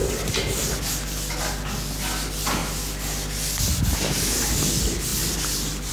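Chalk writing on a blackboard: a run of short scratching and rubbing strokes, over a steady low electrical hum.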